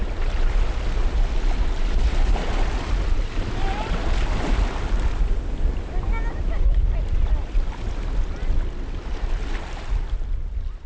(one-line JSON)
{"title": "Ringstead Bay, Dorchester, Dorset - Sounds of the shore", "date": "2015-08-21 15:15:00", "description": "Children from Dorset Beach School recording and talking about the sounds of the waves landing on the shore at Ringstead Bay.\nDorset Beach School is part of Dorset Forest School.\nSounds in Nature workshop run by Gabrielle Fry. Recorded using an H4N Zoom recorder.", "latitude": "50.63", "longitude": "-2.36", "timezone": "Europe/London"}